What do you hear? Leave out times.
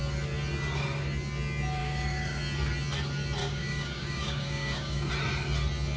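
Electric pet hair clippers running with a steady low buzz while shaving a cat's coat short.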